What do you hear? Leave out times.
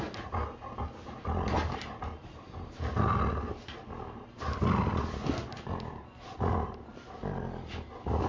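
Black Labrador retriever growling in play while tugging on a rubber toy, in uneven bursts that rise and fall.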